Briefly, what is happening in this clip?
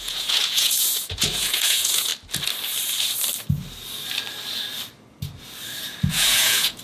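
Parchment paper crinkling and rustling in repeated bursts as it is handled over rolled-out chocolate cookie dough, with a few soft knocks in between.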